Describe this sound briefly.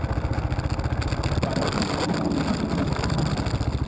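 Kawasaki KLR 650 single-cylinder engine running as the bike crosses ice at about 20 mph.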